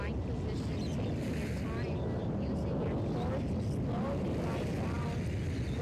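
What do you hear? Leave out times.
Wind buffeting the microphone outdoors, a loud steady rumble, with fainter high-pitched calls rising and falling over it.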